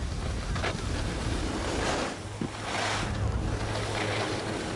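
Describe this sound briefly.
Wind rushing over a moving skier's action-camera microphone, mixed with skis sliding over groomed snow.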